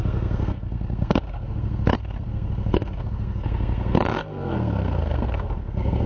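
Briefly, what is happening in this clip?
Yamaha MT-07's parallel-twin engine pulling through the gears, its pitch climbing and dropping again and again with each shift.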